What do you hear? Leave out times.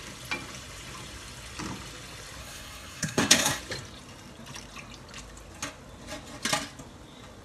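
Sliced vegetables frying in a nonstick pan with a steady sizzle.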